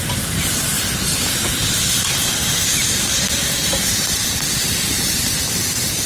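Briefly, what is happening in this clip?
Periwinkles sautéing in garlic butter in a cast iron skillet over a wood fire: a steady sizzle, broken by a few sharp pops.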